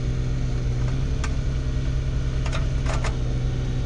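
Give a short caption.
Komatsu PC26MR-3 mini excavator's diesel engine running steadily while the hydraulics are worked, its note rising and dipping as the boom and arm move.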